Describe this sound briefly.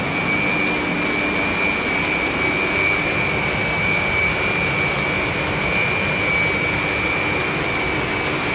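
Pellet plant machinery running: a steady, loud roar with a constant high whine over it and a fainter low hum beneath.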